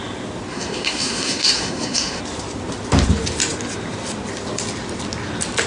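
A small folded paper slip being handled and unfolded: sparse soft crinkles and clicks of paper, with a dull thump about two and a half seconds in.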